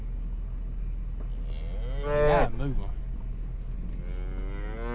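Black Angus cattle mooing twice, two long calls, the second starting about four seconds in and bending slowly in pitch, over a steady low hum.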